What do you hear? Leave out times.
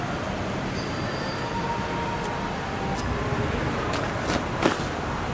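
Steady noise of vehicle traffic, with engines running, a few sharp knocks and brief high squeaks scattered through.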